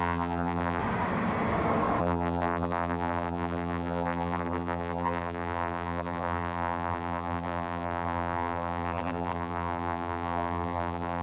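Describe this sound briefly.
A steady, high-pitched insect trill, finely pulsed, over a low, even background rumble.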